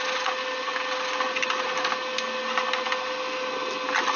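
King Canada benchtop parts washer's pump running with a steady hum while cleaning liquid flows from the flow-through brush, with a few light clicks of metal parts knocked against the tub and brush as they are scrubbed.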